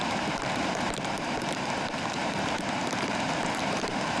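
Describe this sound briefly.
Flash floodwater rushing through a desert wash: a steady, dense hiss peppered with many small crackling ticks.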